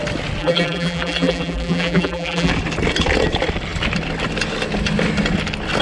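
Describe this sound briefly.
Bicycle being ridden over a rough dirt trail: a steady rumble of tyres on the ground with frequent rattles and knocks from the bike.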